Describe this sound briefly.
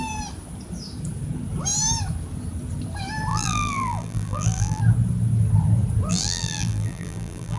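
Kittens meowing over and over.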